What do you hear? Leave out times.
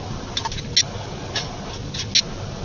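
Scattered light clicks and taps of wires, crimp terminals and hand tools being handled in and against a sheet-metal enclosure during rewiring.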